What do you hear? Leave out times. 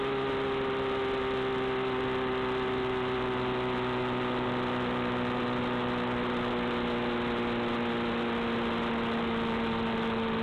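Engine of a moving road vehicle running steadily at cruising speed.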